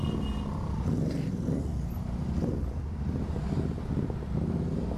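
Motorcycle engine running steadily under way, with rushing air across the helmet microphone.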